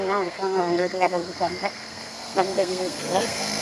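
A person talking, with street traffic behind.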